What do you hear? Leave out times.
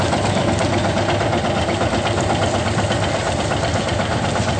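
Farm tractor engine running steadily under load while pulling a tined ground implement through dry weeds and soil.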